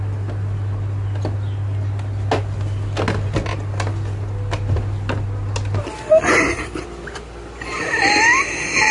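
A few sharp plastic clicks and knocks as the lid of a Silhouette Portrait 3 cutting machine is handled and shut, over a steady low hum. The hum stops about five and a half seconds in, and near the end a high voice is heard.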